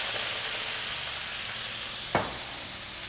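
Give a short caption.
White wine hissing and sizzling as it hits a hot skillet of browned mushrooms, deglazing the pan.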